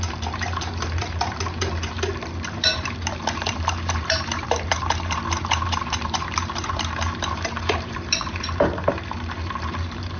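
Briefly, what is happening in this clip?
Cooking oil poured from a bottle into an empty non-stick frying pan, over a steady low hum.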